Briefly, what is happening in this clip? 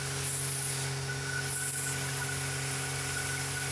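Steady engine hum at an even pitch.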